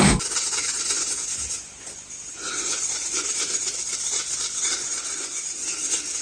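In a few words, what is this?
hammer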